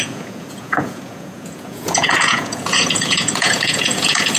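Domestic sewing machine starting to stitch slowly through the folded waistband, a faint, uneven rattling patter of needle strokes beginning about two seconds in, after a single click about a second in.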